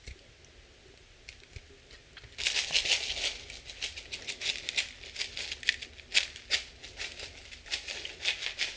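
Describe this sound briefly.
Crunchy salad topping shaken out of a clear plastic cup onto a salad: a dense crackle and patter of crisp bits hitting the greens and rattling in the plastic.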